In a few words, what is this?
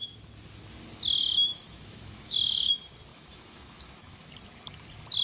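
animal call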